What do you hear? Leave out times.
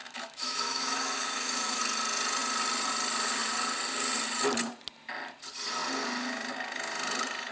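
A turning tool cutting a wood blank spinning on a wood lathe: a steady hissing, scraping shave over the lathe's running hum. The cut breaks off briefly a few times where the tool comes off the wood.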